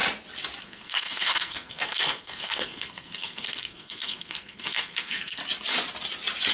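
Decorative gift-wrapping paper being torn open and crinkled by hand, in irregular rips and rustles, the loudest rip about six seconds in.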